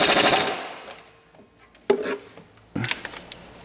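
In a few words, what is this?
impact wrench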